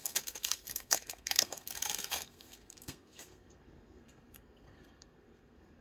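Foil wrapper of a Magic: The Gathering collector booster pack crinkling and tearing as it is pulled open by hand, for about two and a half seconds, followed by a few faint taps and then quiet.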